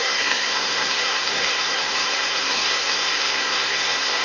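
Stand mixer running steadily at medium speed, its flat beater beating four eggs in a steel bowl: an even motor whine. The pitch drops slightly right at the start.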